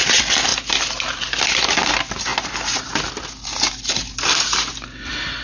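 Paper envelope crinkling and rustling in the hands as a card in a plastic toploader is slid out of it. The sound is a rapid run of irregular crackles, busiest in the first three seconds and sparser afterwards.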